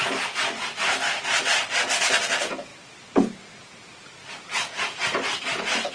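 Paintbrush scrubbing oil paint onto a stretched canvas in rapid back-and-forth strokes, several a second. The brushing stops about two and a half seconds in, with a single sharp knock in the pause, and starts again about four and a half seconds in.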